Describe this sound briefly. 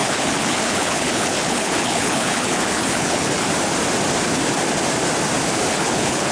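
Waterfall rushing.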